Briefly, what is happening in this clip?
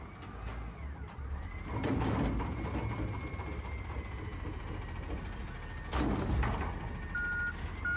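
Peterbilt 320 front-loader garbage truck with an Amrep body at work. The engine revs and falls back to drive the hydraulic lift arms, with a whine that rises and falls in pitch.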